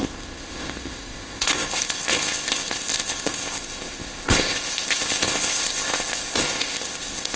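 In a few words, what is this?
wood chopping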